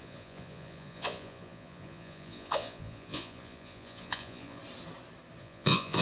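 Hands pressing and poking a ball of slime on a tabletop, making a handful of sharp pops and clicks. The one about five and a half seconds in is a quick crackling double pop.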